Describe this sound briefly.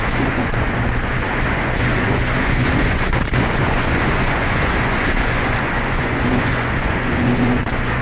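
Loud, steady wind rush buffeting the microphone of a camera mounted on a radio-controlled plane flying in strong wind, with a faint low hum underneath.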